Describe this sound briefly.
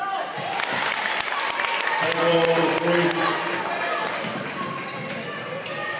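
Basketball game sounds echoing in a large gym: a ball bouncing on the hardwood court and a mix of crowd and player voices.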